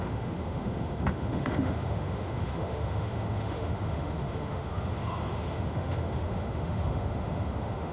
Ken Euers Nature Area, Green Bay, WI, USA - Rattling reeds and melting snow
Brown County, Wisconsin, United States of America